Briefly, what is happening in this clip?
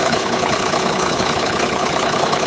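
A vehicle engine idling steadily, an even rumble with a hiss over it.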